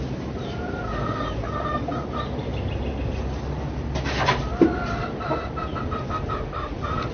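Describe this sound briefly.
Fowl clucking: two runs of short, repeated call notes.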